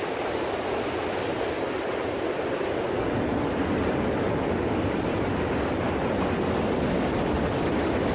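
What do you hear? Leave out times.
Ocean surf: a steady rush of breaking waves and washing foam.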